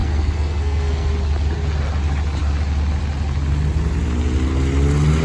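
A car engine accelerating, its pitch rising steadily and growing louder from about three and a half seconds in, over a steady low rumble: a Ford Focus with a swapped-in 2.5-litre engine.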